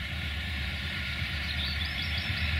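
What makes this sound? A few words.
locomotive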